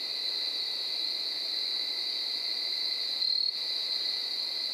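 Steady night-time chorus of crickets, a continuous high-pitched ringing.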